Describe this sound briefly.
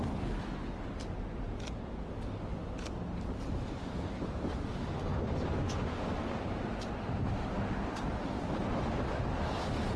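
Road traffic passing on the bridge beside the walkway, cars swelling and fading now and then, over a steady low rumble of wind on the microphone.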